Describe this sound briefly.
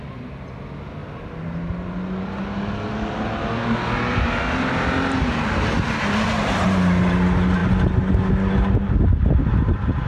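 A car with a 3-litre V6 engine drives up and past.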